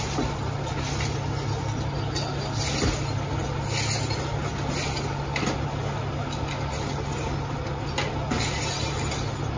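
Broken glass being swept off a car roof with a push broom: scattered clinks and short scraping swishes of glass fragments, over the steady low hum of an idling engine.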